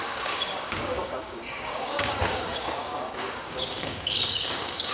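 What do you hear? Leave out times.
Sounds of a basketball game in a large hall: players' voices calling and shouting, a basketball bouncing on the court, and sharp knocks of play.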